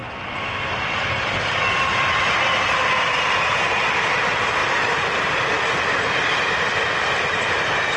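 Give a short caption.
A long electric-hauled passenger train of blue coaches passing on an electrified mainline, its wheels running on the rails.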